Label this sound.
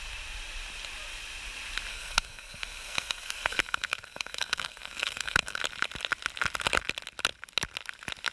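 waterfall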